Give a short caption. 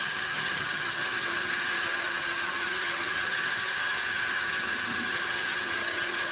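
Electric hand drill clamped in a bench vise running steadily as a makeshift lathe, its motor whining with a steady tone, while a hand-held carbide cutter turns an O-ring groove into the steel nut spinning in its chuck.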